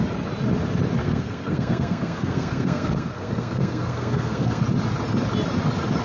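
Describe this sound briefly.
Light truck's engine running at low speed as the float rolls slowly past, in the uneven rumble of a street parade.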